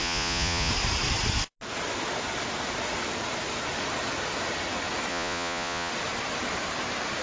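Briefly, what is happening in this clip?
Waterfall splashing down onto rock.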